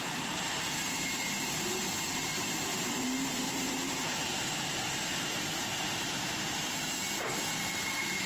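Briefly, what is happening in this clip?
Large band saw running steadily while a wooden plank is fed through its blade, a continuous even whir of motor and blade in wood.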